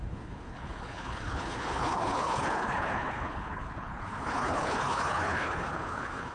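Rough sea surf: two waves breaking, each a rushing swell that builds and fades over about two seconds, over a steady low rumble.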